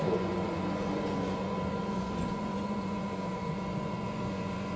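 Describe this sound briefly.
Scania single-deck bus running along, heard from inside the rear of the cabin: the engine and transmission pull steadily, with pitch shifts as it changes speed.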